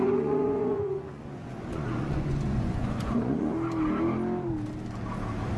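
A car's engine revving up and down while its tyres squeal as it slides sideways through a turn in a drift, the pitch of the sound rising and falling.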